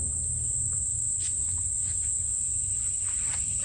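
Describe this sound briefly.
Crickets or similar insects chirring steadily in one continuous high-pitched drone, over a low steady rumble, with a few faint knocks.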